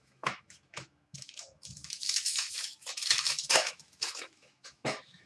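Trading card pack wrapper crinkling and cards being handled, a run of sharp crackles and snaps that is densest in the middle.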